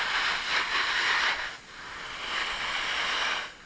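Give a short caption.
A snowboard sliding and scraping over snow on a descent.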